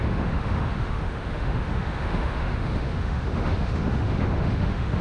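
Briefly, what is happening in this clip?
Wind buffeting the microphone: a loud, steady low rumble of wind noise.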